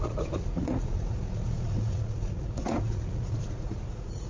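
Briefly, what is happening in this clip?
Light handling sounds as thin net fabric is moved about on a tabletop.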